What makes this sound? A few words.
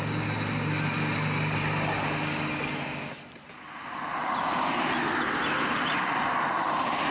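rail car engine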